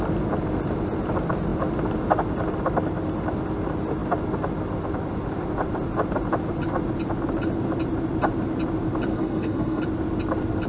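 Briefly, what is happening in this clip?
Semi truck's diesel engine running steadily at road speed, heard from inside the cab with road noise.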